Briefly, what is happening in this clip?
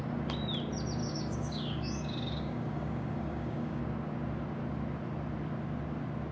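Boat engine idling: a steady low hum with a regular throb.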